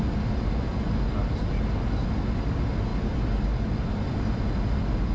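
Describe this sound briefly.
Steady cabin noise inside a Boeing 737-800 cockpit on approach: engine and airflow noise, heaviest in the low end.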